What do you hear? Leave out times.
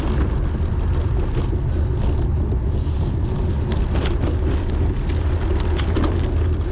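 Wind buffeting the microphone of a camera riding on a racing bicycle, a steady low rumble with frequent rattles and knocks from the bike over rough ground.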